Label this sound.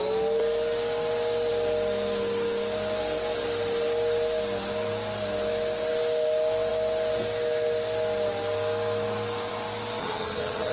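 vacuum cleaner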